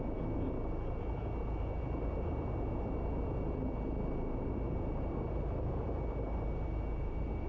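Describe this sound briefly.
Airbus EC135 twin-turbine helicopter heard from inside the cockpit, running steadily as it slows into a hover to land: a dense rotor beat with a constant high-pitched turbine whine above it.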